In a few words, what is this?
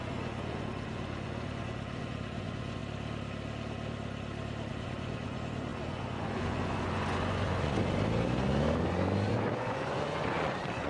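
motorcycle engine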